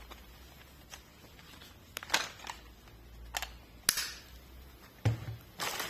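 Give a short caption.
Plastic packaging crinkling and rustling in irregular bursts, with a few light clicks of small plastic parts being handled.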